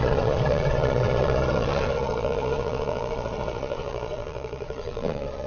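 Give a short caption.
Elephant calls.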